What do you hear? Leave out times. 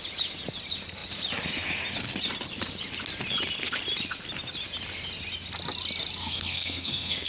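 Small birds chirping in a busy, steady chorus of short high notes, with three sharp clicks spread through.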